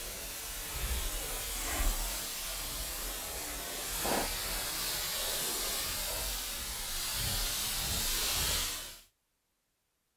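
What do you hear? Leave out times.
Steady outdoor hiss with an unsteady low rumble: wind on the microphone in an open field.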